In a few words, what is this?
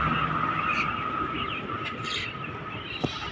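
machine noise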